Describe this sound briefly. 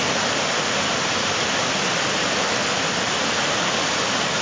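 Tahquamenon Upper Falls, a wide waterfall, pouring over its ledge: a steady, loud rush of falling water that does not change.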